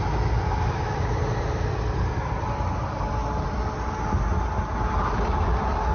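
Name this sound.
vehicle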